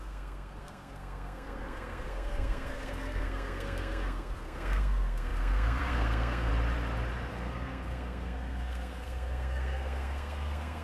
Rue de l'Église, Chindrieux, France - Bananier
Feuilles de bananier dans le vent, ici les feuilles des bananier sont souvent en lambeaux et en partie sèches nous sommes loin du cliat tropical humide, elles sonnent d'une manière particulière dans le vent en se frottant les une contre les autres.
France métropolitaine, France